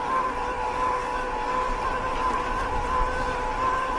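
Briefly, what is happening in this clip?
Yamaha PW-SE mid-drive e-bike motor whining steadily under pedal assist, a high hum whose pitch wavers slightly with the rider's cadence, over light wind and tyre hiss.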